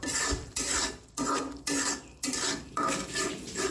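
Metal spatula scraping and stirring onions and spices frying in oil in a metal karahi, about two strokes a second, over a steady sizzle.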